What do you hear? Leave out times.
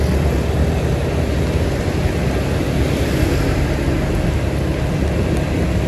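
Steady road traffic noise with a heavy low rumble.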